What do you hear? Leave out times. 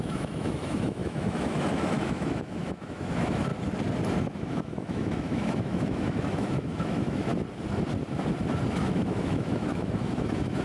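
BR Class 26 diesel-electric locomotive's six-cylinder Sulzer engine running steadily at the head of the train, heard from an open coach window with wind rushing past the microphone.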